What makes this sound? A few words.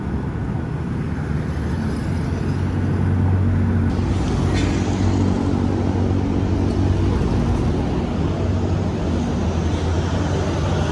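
car traffic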